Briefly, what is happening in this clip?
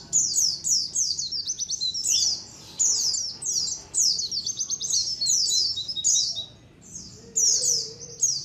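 A flock of white-eyes (pleci) chirping: many short, high calls overlapping in rapid runs, broken by a few brief pauses.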